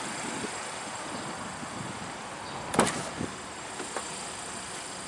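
Steady vehicle hum, with a sharp click a little over two and a half seconds in and a lighter knock just after it: the driver's door latch of a Buick Cascada being released and the door swung open.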